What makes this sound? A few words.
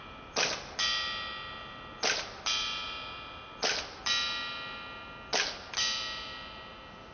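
airsoft pistol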